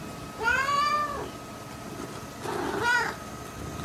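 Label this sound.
cat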